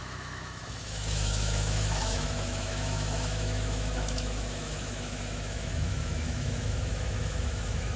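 Engine of heavy equipment running steadily at a low idle-like hum; it gets louder about a second in and holds there.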